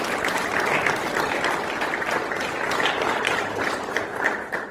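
Audience applauding, with steady clapping that fades out near the end.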